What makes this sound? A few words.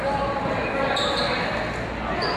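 buzzer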